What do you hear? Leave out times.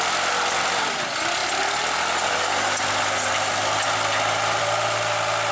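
New Holland tractor's diesel engine running steadily while pulling a tine cultivator through the soil.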